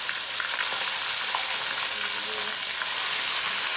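Tulingan (bullet tuna) frying in hot oil in a pan: a steady sizzle with scattered small pops and crackles.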